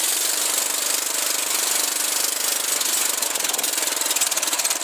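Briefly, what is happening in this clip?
12.5 Craftsman engine on a Murray riding mower running loud and steady with fast, even firing pulses as the mower drives across grass.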